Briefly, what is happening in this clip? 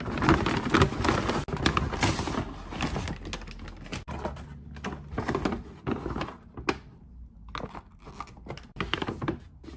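Handling noise from a brown paper shopping bag and the things taken out of it.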